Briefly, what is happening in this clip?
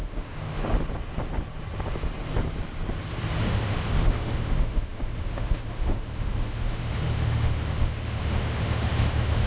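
Fishing boat's engine running with a steady low drone under wind buffeting the microphone, with irregular knocks and clatter of gear on deck.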